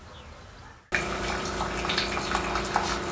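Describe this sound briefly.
A single-serve coffee maker pours a stream of coffee into a ceramic mug, its pump humming steadily under the splashing of the pour.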